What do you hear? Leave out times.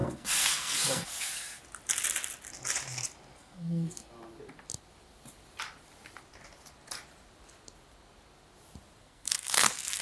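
Unboxing a 32-inch monitor: a cardboard box being pulled open and lifted off, with irregular bursts of cardboard scraping, tearing and rustling and a few knocks.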